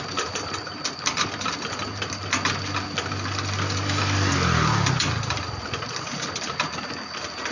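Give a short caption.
Motorised rotisserie's sprocket gears and drive clattering and clicking as they turn the spits, over a faint steady high whine.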